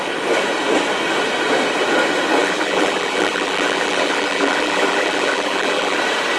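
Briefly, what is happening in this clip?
CN freight train's covered hopper and tank cars rolling past: a steady rumble and clatter of steel wheels on rail, with faint thin wheel squeals.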